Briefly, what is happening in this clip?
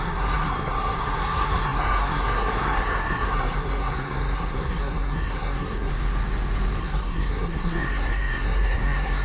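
Night insects chirping steadily in a fast, even pulse, faint throughout.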